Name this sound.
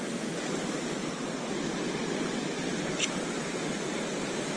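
ocean surf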